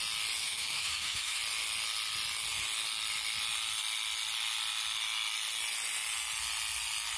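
Corded electric shearing clippers running steadily as they cut through a dog's thick coat, a continuous high-pitched mechanical hiss.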